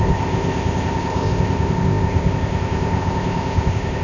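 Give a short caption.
Steady low rumble of a ship's engines, with a drone of several steady pitched tones.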